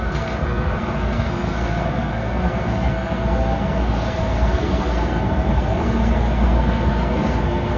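Inside an E217-series electric train running on the Yokosuka Line: a steady low rumble from the running gear under the floor, with a motor whine whose pitch climbs slowly as the train gathers speed. The sound gets louder about a third of half a second in.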